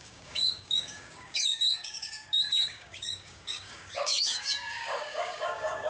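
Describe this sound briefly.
A flock of lovebirds chattering with rapid, shrill chirps and calls, many birds at once.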